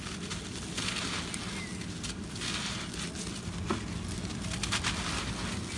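A block of dry, stony red dirt crumbling in the hands: gritty crackling and rustling as it is squeezed and rubbed, with grains trickling and pattering down, swelling a few times.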